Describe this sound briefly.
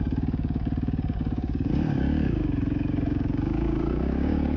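Dirt bike engine being ridden.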